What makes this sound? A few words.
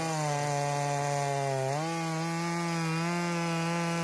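chainsaw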